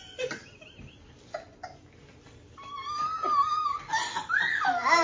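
A toddler's high-pitched squealing, starting about two and a half seconds in and rising and falling in pitch, followed near the end by loud laughter.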